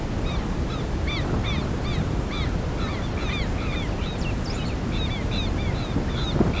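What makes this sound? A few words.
birds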